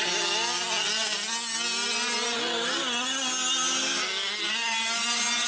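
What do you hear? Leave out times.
Several 1/5-scale gas RC trucks' small two-stroke engines running together, their pitches rising and falling over one another as the throttles open and close.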